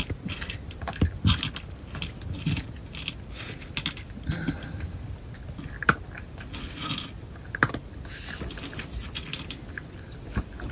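A cat crunching and chewing dry kibble from a bowl: faint, irregular crunches.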